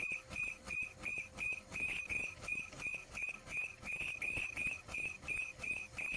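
Ultrasonic food cutter's vibrating blades giving a high-pitched whistle that pulses on and off about three times a second as it slices a swiss roll.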